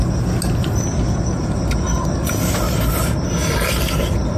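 Someone eating a braised pig's trotter: biting and chewing, heard as scattered short clicks and soft rustling, one sharp click about half a second in, over a steady low hum.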